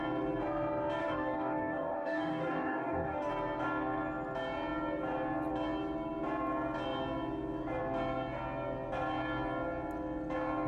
Tours, France - Cathedral bells
The Saint-Gatien cathedral bells. It's nothing else than cauldrons, this bells have a pure bad sound, not very respectable for a big cathedral like that.
13 August